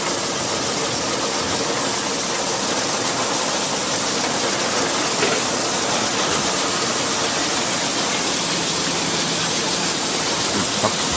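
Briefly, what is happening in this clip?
Rotary glass-bottle washing machine running steadily: water spraying and brush rollers spinning against the bottles, with a faint motor hum underneath.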